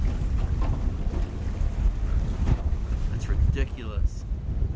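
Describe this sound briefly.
A boat's Yamaha outboard running under way with water rushing past the hull.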